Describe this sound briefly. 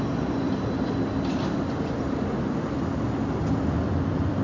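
Steady low rumble of city vehicle traffic, with a few faint clicks.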